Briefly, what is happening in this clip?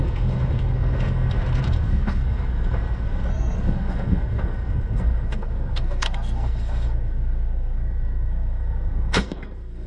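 Four-wheel-drive vehicle driving slowly over a rough dirt track, the engine running steadily under scattered rattles and knocks from the body and gear.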